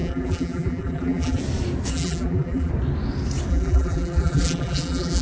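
Soft swishes and rustles of a cleaning cloth wiped over a phone's glass screen and a plastic camera-lens protector being handled on its backing, with one sharp click near the end, over a steady low background hum.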